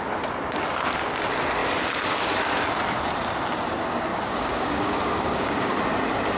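A car driving along the street and away, a steady engine and tyre noise, with a few faint clicks early on.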